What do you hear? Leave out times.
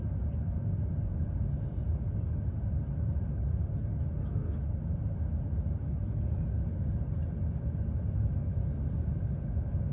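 Steady low rumble inside the cabin of an Airbus A350-1000 on final approach with flaps extended: airflow over the airframe and the Rolls-Royce Trent XWB engines at approach power.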